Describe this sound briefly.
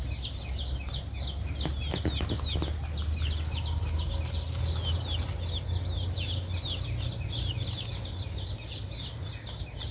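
Chickens clucking now and then over continuous, rapid high-pitched chirping, with a steady low hum underneath.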